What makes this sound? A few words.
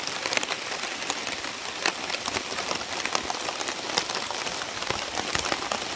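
rain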